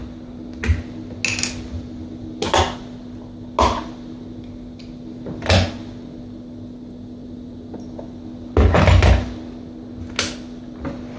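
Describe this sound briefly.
Handling clicks and knocks as an oat-drink carton is opened and the metal jug of an Aeroccino 3 milk frother is filled.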